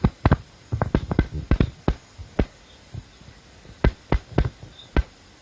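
A run of faint, sharp clicks or taps at an uneven pace, about twenty in all, bunched in quick clusters with a pause in the middle.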